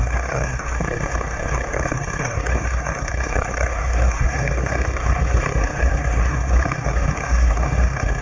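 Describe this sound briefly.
Uneven low rumble of wind buffeting a handlebar-mounted camera's microphone, mixed with the fat-bike tyre rolling over wet sand and shells.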